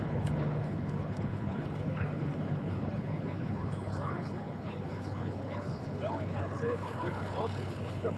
Trams, bikers, skaters.
Tech Note : Sony PCM-D100 internal microphones, wide position.
19 September, ~14:00